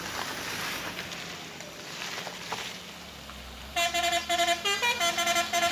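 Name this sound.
truck horn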